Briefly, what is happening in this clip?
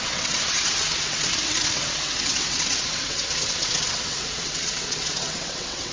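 KATO N-gauge ED79 model electric locomotive and its coaches running on model track: a faint steady hiss with a low hum and light ticking of wheels.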